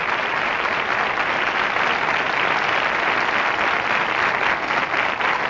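Theatre audience applauding, a dense, even clapping that starts suddenly and holds steady.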